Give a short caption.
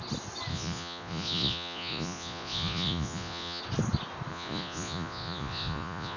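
Common blackbird pecking at a walnut shell.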